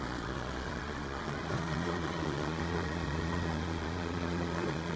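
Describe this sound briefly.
Engine of a tracked rice combine harvester running.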